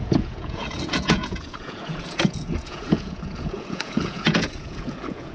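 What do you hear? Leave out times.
Wind buffeting the microphone over choppy water.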